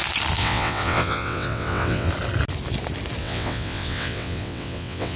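Burgers and onions sizzling in a frying pan over a wood-burning camp stove. The sizzle drops away about a second in, leaving a quieter hiss with a few faint ticks.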